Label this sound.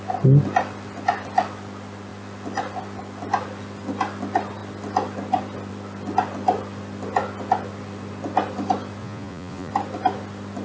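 mouse click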